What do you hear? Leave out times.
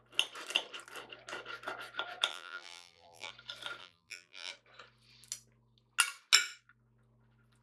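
Knife and fork scraping and clinking on a plate while cutting up food.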